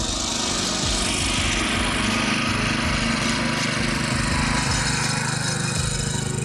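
The Magnus BKM-8/1000 NV cultivator's 8 hp, 208 cc single-cylinder four-stroke OHV air-cooled engine running steadily at idle, warming up just after starting.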